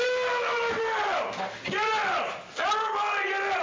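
Loud, strained shouting: three long, high-pitched yells in quick succession.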